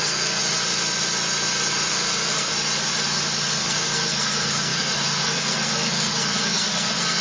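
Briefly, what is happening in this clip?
Wood-Mizer LT15 Go portable bandsaw mill running steadily, its band blade sawing through a hemlock log.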